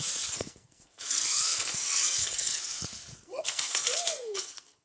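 Toy radio-controlled monster truck's small electric motor and gears whirring as it drives, cutting out briefly about a second in, then a run of clicks and rattles before it stops near the end.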